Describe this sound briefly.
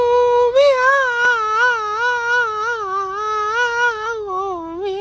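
A cat yowling one long call that wavers up and down in pitch.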